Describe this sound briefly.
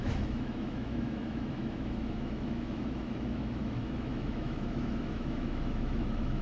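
Inside a Seoul Subway Line 1 electric train pulling out of a station: a steady low rumble.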